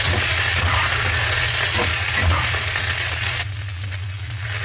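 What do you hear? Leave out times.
Vegetables stir-frying in a hot granite-coated wok: a spatula scraping and clacking against the pan over a light sizzle.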